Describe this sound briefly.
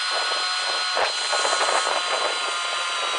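Kubota M4-071 tractor's turbo diesel held at about 2200 RPM with a steady high whine during a DPF regeneration, together with the dump trailer's hydraulic pump raising the bed.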